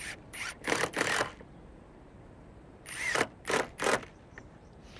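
Power drill driving screws into a steel strap hinge on a wooden gate rail, run in short trigger bursts: a group near the start and another about three seconds in, with a pause between.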